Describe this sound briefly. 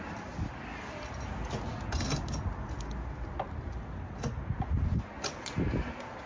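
Scattered metallic clicks and clunks as an LPG filling nozzle and hose are handled and fitted onto the car's screw-on filler adapter.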